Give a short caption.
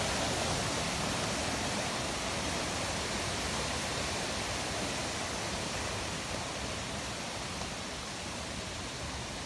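Rushing water making a steady, even hiss that slowly fades.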